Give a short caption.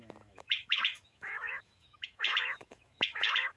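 Male common quail calling.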